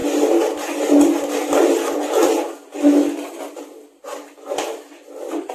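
Metal ladle stirring and scraping ground flax seed and sesame powder into thick jaggery syrup in a metal pan. Repeated stirring strokes in the first half thin out to a few separate scrapes and taps in the second half.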